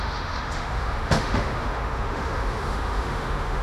all the mornings of the ... - apr 12 2013 fri
Maribor, Slovenia, 12 April 2013, 07:21